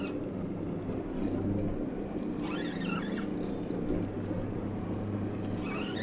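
Suzuki outboard motor running steadily at a low hum. Faint, brief high squeaks come three times, about three seconds apart.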